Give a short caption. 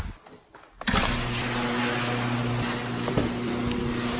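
A run of door and car sounds: a house door's knob clicks and the door opens.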